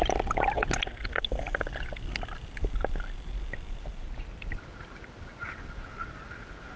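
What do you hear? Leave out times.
Sea water sloshing and splashing around a camera held at the waterline as it dips in and out of the surface, with several loud splashes.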